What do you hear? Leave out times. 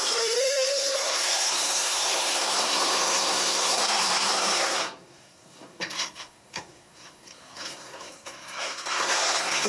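Power drill-driver driving screws through foam roof panels into a wooden frame, the screw heads set flush with the foam.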